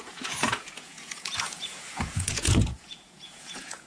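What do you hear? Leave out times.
Scattered knocks and clunks on a fishing boat's deck as an angler handles a freshly caught fish.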